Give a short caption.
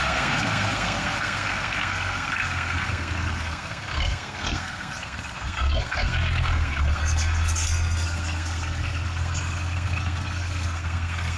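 Diesel engines of two farm tractors, a Massey Ferguson 385 pulling and a Belarus pushing, working hard under the load of a heavily laden trolley.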